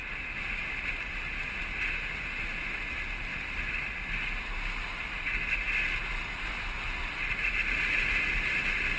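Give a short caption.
Steady rush of wind and rolling noise from a land yacht sailing fast across a hard dry lakebed, heard from a camera mounted on its frame.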